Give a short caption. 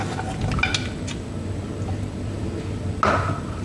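Plastic serving utensil scraping and stirring pasta and mussels in a non-stick pan.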